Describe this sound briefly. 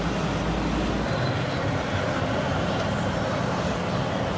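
Chicken pieces deep-frying in hot oil in a large iron kadai: a steady sizzle, with road traffic noise behind it.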